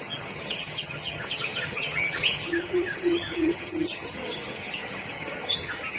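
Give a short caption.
A steady, high-pitched insect chorus with a fast pulsing trill, over scattered short bird chirps.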